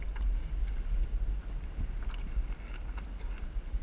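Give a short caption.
Wind buffeting the microphone on a small Snark sailboat under way.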